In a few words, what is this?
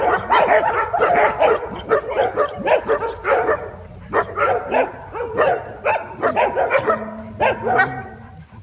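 dog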